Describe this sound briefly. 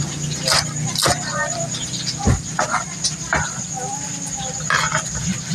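Kitchen knife chopping green onions on a plastic cutting board.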